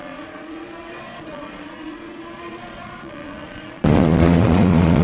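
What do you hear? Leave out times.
A fainter steady hum with a slowly rising tone.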